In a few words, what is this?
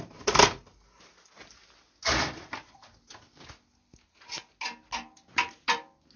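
knocking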